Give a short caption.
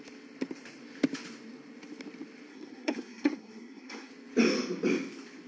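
Computer keyboard and mouse clicks, a handful of separate sharp taps, over a steady low hum.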